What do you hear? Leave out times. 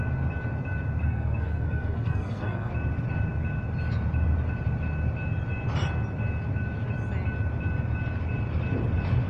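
Union Pacific double-stack intermodal container cars rolling past on steel wheels: a steady rumble with a thin, steady high squeal and scattered clicks.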